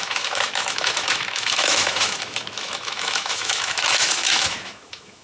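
Trading cards and the clear plastic pocket pages of a card binder being handled, with crinkling and rustling full of light clicks and taps. It dies away about four and a half seconds in, leaving only a couple of faint ticks.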